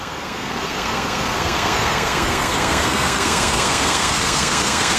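Mountain stream rushing and splashing over rocks in small waterfalls: a steady rush of water that grows louder over the first two seconds, then holds.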